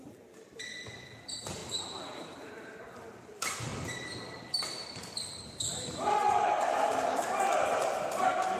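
Badminton players' shoes squeaking on the court floor, with several sharp racket hits on the shuttlecock during a rally. Loud shouting voices follow from about six seconds in, the loudest part, echoing in a large hall.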